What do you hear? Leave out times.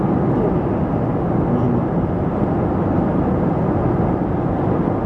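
Steady cabin noise of a Boeing 737 airliner in cruise, heard inside the cabin: an even, low rush of engine and airflow noise.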